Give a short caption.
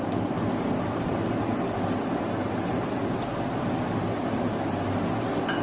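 Chicken sizzling and frying in a pan with freshly added yogurt, a steady sizzle as it is stirred.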